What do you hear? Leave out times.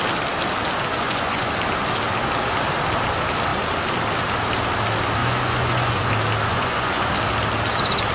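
Steady heavy rain falling on trees, grass and standing floodwater.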